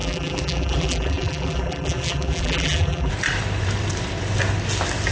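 Jaggery syrup simmering in a small steel pot on a miniature clay stove: a faint sizzle with scattered tiny crackles and one sharper click a little past halfway, over a steady low hum.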